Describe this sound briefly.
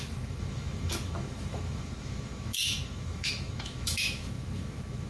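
Metal mason jar lid and screw band, and a utility knife, being handled and set down on a steel table saw top.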